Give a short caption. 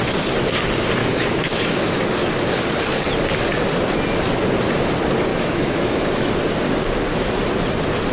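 Outdoor insect chorus.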